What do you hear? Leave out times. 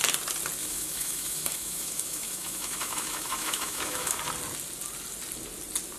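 Diced cured pork sizzling as it fries in a stainless steel skillet.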